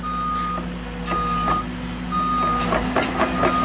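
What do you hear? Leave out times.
Cat 310 mini excavator travelling on its tracks.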